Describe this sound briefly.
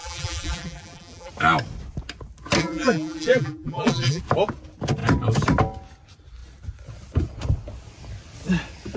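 Metal clicks and clacks from a 2000 Dodge Ram Wagon bench seat's floor latches being worked loose by hand.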